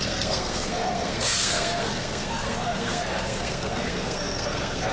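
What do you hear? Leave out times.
Mumbai suburban electric train running into a station, heard from inside the carriage.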